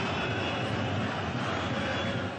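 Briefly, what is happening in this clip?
Steady crowd noise in a football stadium, an even wash of many voices with no single sound standing out.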